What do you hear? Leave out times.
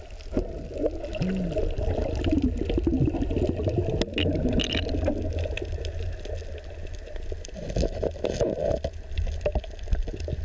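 Water gurgling and sloshing around a camera held underwater, muffled with a constant low rumble and scattered knocks.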